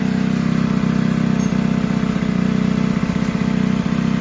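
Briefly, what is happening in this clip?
A motor running steadily at a constant speed: a low, even drone that does not rise or fall.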